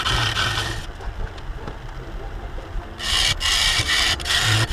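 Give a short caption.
A turning gouge cutting into a spinning River Sheoak (Casuarina) bowl blank on a wood lathe: a scraping cut through very hard, dense timber in repeated passes that stop and start, with the lathe's low hum underneath.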